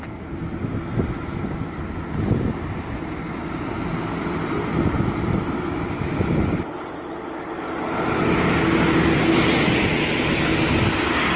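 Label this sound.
truck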